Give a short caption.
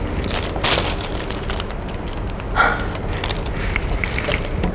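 Tissue paper and cotton stuffing being handled during an unwrapping, rustling and crinkling in a few short bursts.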